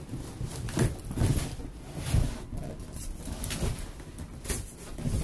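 Irregular knocks, scrapes and rustling from handling a cardboard box and its packing while a small top-loading washing machine is worked out of it.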